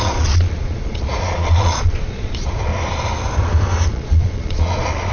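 Fine-point Sharpie permanent marker drawing on smooth polypropylene film: a faint scratchy rubbing in a series of short strokes with brief pauses between them.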